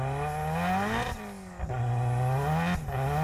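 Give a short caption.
Mitsubishi Lancer Evolution X's turbocharged four-cylinder engine, tuned to 500 hp, idling with two short blips of the throttle.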